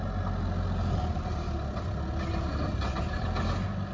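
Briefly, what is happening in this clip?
Heavy diesel engines of earthmoving machinery (a bulldozer and dump trucks) running steadily, with a few short clicks or knocks scattered through.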